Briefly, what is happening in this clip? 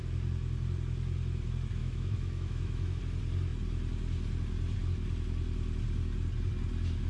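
Heavy motorcycle's engine running at a low, steady idle as the bike creeps slowly forward and its front wheel rolls into a wheel chock.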